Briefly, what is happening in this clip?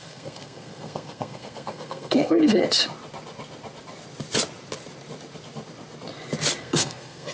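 Block ink eraser rubbing on cardstock to lift an ink smudge, heard as a few brief, faint scratchy strokes with quiet between.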